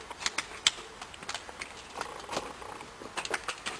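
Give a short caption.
Footsteps on pavement as people walk up: irregular short taps and scuffs over a steady outdoor hiss.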